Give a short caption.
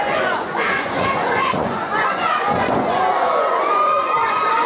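Fight crowd and cornermen shouting and yelling, many voices overlapping without a break.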